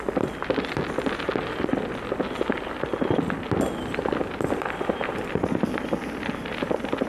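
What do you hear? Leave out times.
Many distant fireworks and firecrackers going off across a town, a near-continuous irregular crackle of pops and bangs.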